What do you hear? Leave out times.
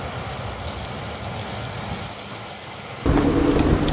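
E-bike on the move.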